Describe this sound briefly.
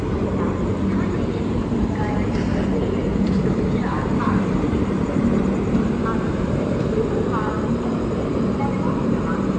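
Steady low hum of a long passenger train standing at the station, with faint indistinct voices of people on the platforms.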